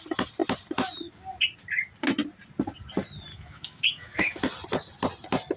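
Palm patting and slapping jowar bhakri dough flat in a steel plate, a quick rhythm of about four pats a second that pauses in the middle and picks up again near the end. Faint bird chirps are heard in the pause.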